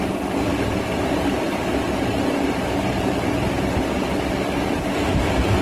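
Steady mechanical hum of a machine running in the room, with a few low thumps about five seconds in.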